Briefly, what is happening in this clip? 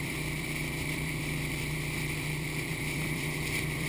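Hacker-Craft mahogany runabout's inboard engine running steadily at speed, a low, even drone, with the rush of the wake and spray along the hull.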